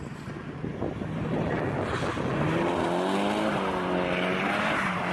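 Drift car's engine revving hard as it slides past, its note climbing about one and a half seconds in and bouncing up and down under the throttle for several seconds before falling away near the end. Tyres screech through the slide.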